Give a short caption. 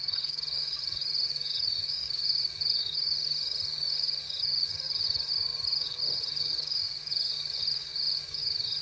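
Night insect chorus: a steady, rapidly pulsing high-pitched trill of crickets.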